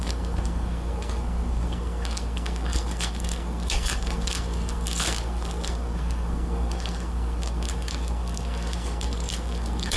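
Plastic and paper packaging being handled and torn open: short, scattered crinkles and rips every second or so, over a steady low electrical hum.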